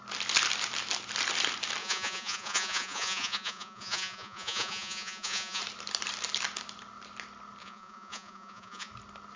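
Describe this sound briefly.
Plastic-wrapped peanut butter sandwich cracker packs crinkling and rustling as hands pull them from a cardboard box and handle them.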